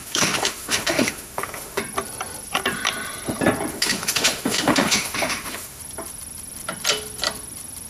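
Irregular metallic clicks and ticks as a 20-ton hydraulic shop press starts pushing a 1/4-inch keyway broach through a pulley's bore. The clicks come in clusters with a short quieter spell just after the middle.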